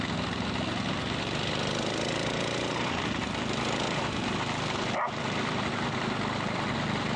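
Steady engine drone of a lure-coursing machine's motor, with a dog giving one short, sharp bark about five seconds in.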